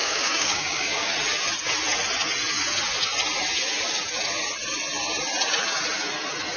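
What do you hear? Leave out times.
Chicken and beef burger patties sizzling on a flaming grill grate: a steady hiss with scattered small crackles and pops.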